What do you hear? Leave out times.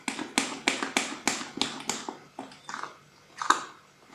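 Metal spoon stirring thick, wet semolina batter in a glass bowl.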